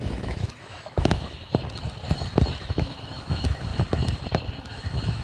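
Spinning reel being cranked hard against a hooked cutlassfish, with a steady high whine and irregular clicks and knocks throughout.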